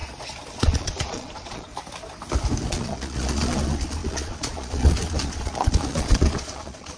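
A crowded flock of domestic pigeons flapping and jostling in a small walled pen: repeated wingbeats and sharp wing claps, with cooing among them.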